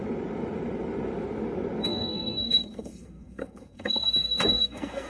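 DASH Tasti-Crisp air fryer's fan running steadily, then winding down as the timer runs out, with two long, high beeps signalling the cooking cycle is done. The basket drawer is then pulled open with a few knocks, the loudest during the second beep.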